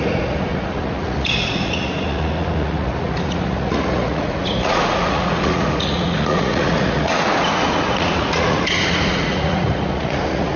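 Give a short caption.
Badminton rally.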